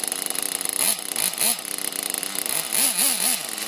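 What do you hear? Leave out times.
Nitro glow engine of a 1/8-scale Losi 2.0 buggy that has just fired on the starter box.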